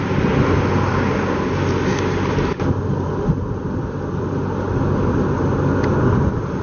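Boeing 737-800 jet airliner on landing approach with gear down, its engine noise a steady low rumble as it passes close overhead.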